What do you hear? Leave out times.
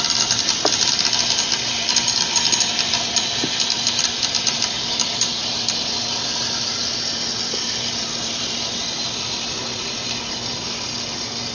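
Brass clock movement on wheels running along a model railway track.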